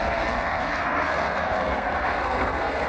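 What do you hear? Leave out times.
F/A-18 Hornet's twin F404 turbofan jet engines at takeoff power during the takeoff roll and climb-out.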